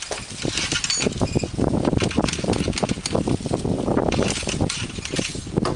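Ramrod being worked up and down the barrel of a black-powder rifled musket, with repeated clicks and scrapes as the ball is rammed home.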